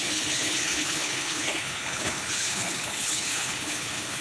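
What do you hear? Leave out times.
Trumpf CNC laser cutter cutting 12 mm steel plate: a steady assist-gas hiss from the cutting head with a low hum underneath.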